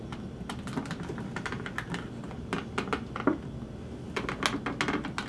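Small metal screwdriver bits and tools clicking and rattling against each other in a plastic tool case as a hand rummages through it, in a few scattered clusters of light clicks.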